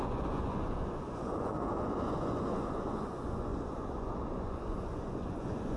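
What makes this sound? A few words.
ocean surf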